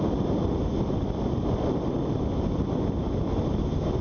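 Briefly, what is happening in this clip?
Steady rush of wind over a helmet-mounted camera's microphone on a motorcycle moving at road speed, mixed with road noise and no clear engine note.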